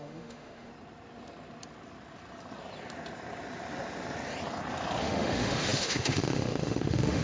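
A small passenger van approaching along the road and passing close by: its engine and tyre noise grows steadily louder through the second half and is loudest near the end.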